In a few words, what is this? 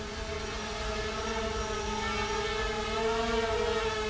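drone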